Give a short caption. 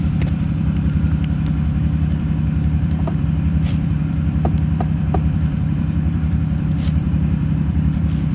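A motor engine running steadily, a low hum with a regular throbbing pulse, with scattered small clicks and taps over it.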